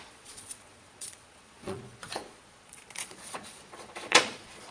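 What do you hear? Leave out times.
Socket ratchet wrench clicking in quick runs of ticks while bolting wiring leads to a car battery terminal and chassis ground.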